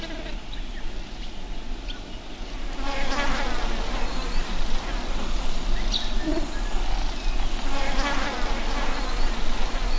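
Insects buzzing, the buzz wavering in pitch and swelling and fading in waves, loudest from about three seconds in and again near the end. One short high bird note comes about five and a half seconds in.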